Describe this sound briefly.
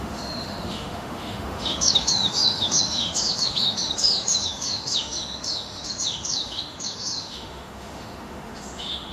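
Young poultry chicks peeping.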